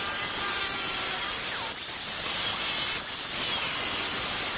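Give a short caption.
DeWalt angle grinder with a thin cutting wheel cutting through a steel truck frame rail.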